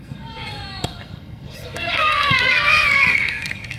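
A single sharp thud about a second in as a boot kicks a rugby ball off the tee, followed by several high voices shouting and cheering for about a second and a half.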